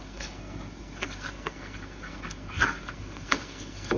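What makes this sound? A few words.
paper cards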